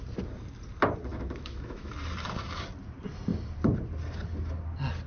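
A taped-on trim piece being pried off a pickup bed with a screwdriver, no heat gun used: scraping and creaking, broken by a few sharp cracks as the double-sided tape and trim give way, the loudest about half a second in, again about three and a half seconds in, and at the end.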